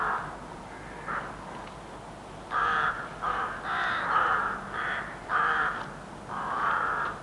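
Crows cawing in the open countryside, about eight separate caws spaced irregularly.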